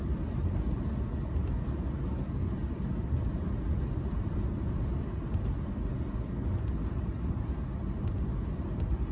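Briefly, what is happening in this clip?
Steady low rumble of a car driving on a wet road, heard from inside the cabin.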